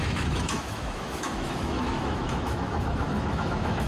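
Steady rumble of city traffic heard from high above the street, a continuous low noise with no single vehicle standing out.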